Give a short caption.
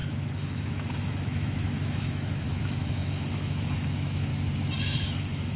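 Outdoor ambience: a steady high drone of insects over a low rumble.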